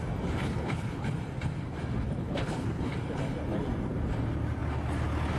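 Diesel-hauled passenger train rolling across a rail bridge: a steady low rumble with irregular sharp clicks of the wheels passing over rail joints.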